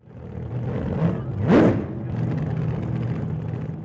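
A car engine running, with one short, sharp rev about a second and three quarters in, then settling back to a steady run.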